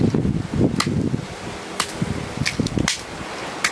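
Close rustling and handling noise against the camera microphone as grass brushes past it, with a series of short sharp clicks about once a second.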